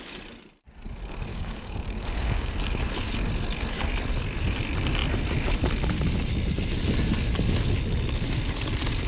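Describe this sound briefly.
Mountain bike riding along dirt singletrack: wind rumbling on the microphone over tyre noise, with many small clicks and rattles from the bike.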